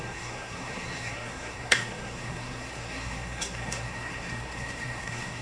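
Metal tongs clicking against a grill pan as raw steaks are shifted, with one sharp click about one and a half seconds in and a few faint ticks later, over a steady low hum.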